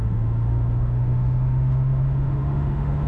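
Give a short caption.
Volkswagen Golf GTI Mk2's 1.8-litre eight-valve four-cylinder engine accelerating hard, heard from inside the cabin, its note rising smoothly and steadily in pitch. This is a test pull of the repaired fuel supply, with the engine pulling without a stumble.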